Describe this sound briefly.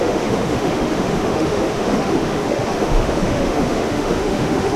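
Mountain river rushing steadily over rocks.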